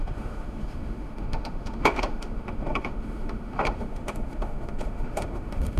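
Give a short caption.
Hard plastic parts of a Fanhome KITT scale model clicking and tapping as they are handled and pressed together: an irregular string of small clicks.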